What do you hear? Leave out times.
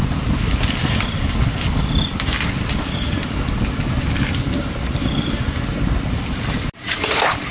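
Outdoor ambience: a steady high insect drone over a low rumble.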